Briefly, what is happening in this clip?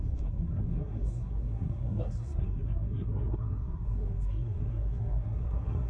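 Steady low rumble of a car's engine and tyres heard from inside the cabin while it is driven.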